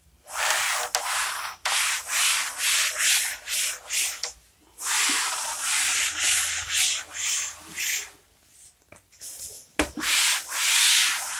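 A cloth wiping chalk off a chalkboard: repeated rubbing strokes, about two a second, each a short hiss, with two brief pauses.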